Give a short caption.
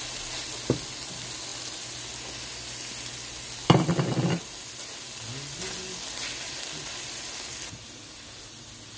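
Shredded cabbage with tomato frying in a non-stick pan: a steady sizzle as a wooden spatula stirs and scrapes through it.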